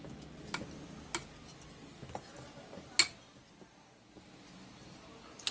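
Small clicks and knocks of an electric fan motor's stator and plastic housing being fitted together by hand, metal and plastic parts tapping against each other. A few scattered clicks, the loudest knock about three seconds in, and a quick cluster of clicks near the end.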